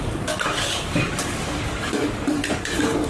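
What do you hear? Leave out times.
Noodles stir-fried in a large iron wok: a metal spatula scraping and clanking against the pan again and again over a steady sizzle.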